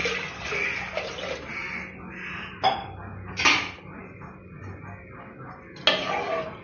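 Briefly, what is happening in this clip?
Water poured from a steel tumbler into an aluminium pressure cooker of hot ghee and whole spices, a glassful at a time.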